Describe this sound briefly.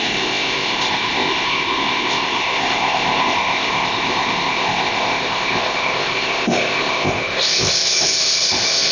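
KiHa E200 hybrid diesel-electric railcar pulling away slowly from a standstill, with a steady machinery hum, a few sharp clicks, and an electric whine rising in pitch as it gathers speed.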